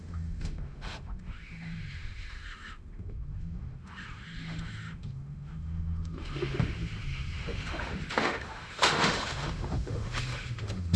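Water sloshing against a boat's hull over a steady, choppy low rumble of wind on the microphone, with a louder rushing surge about eight and a half seconds in.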